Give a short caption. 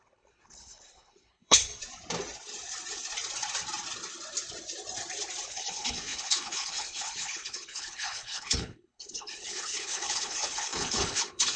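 A wooden-handled spoon stirring sugar into crab apple juice in a stainless steel saucepan: continuous gritty scraping and swishing against the pan bottom, as the undissolved sugar grinds under the spoon.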